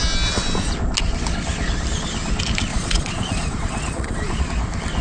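Shimano Scorpion DC 150XG baitcasting reel whining on a cast, its digital-control brake sounding as the spool spins out, the pitch falling over the first second. A single sharp click follows about a second later, over a low rumble.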